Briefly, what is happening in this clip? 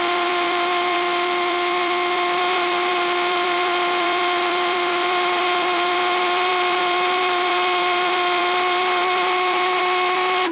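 Lady Anne Boleyn Rev.07 stainless steel valveless pulsejet, fuelled with propane vapour, starting.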